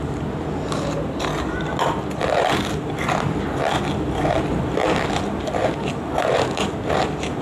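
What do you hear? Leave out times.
Close-up biting, crunching and chewing of banslochan (tabasheer, chalky bamboo silica): small wetted pieces mixed with big dry ones. The crunches come irregularly.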